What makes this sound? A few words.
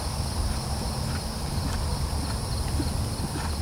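horse hooves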